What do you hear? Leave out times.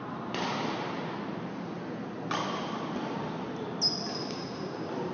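Badminton rally echoing in a large gym.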